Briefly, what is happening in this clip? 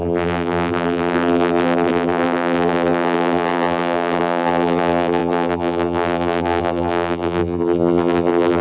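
A pack of IMCA Sport Modified dirt-track race cars' V8 engines running hard at racing speed. The noise is loud and continuous, with several engine notes overlapping.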